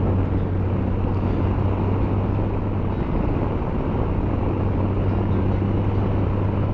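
Honda Gold Wing motorcycle cruising at a steady speed: a constant low engine hum under loud wind and road rush on the microphone.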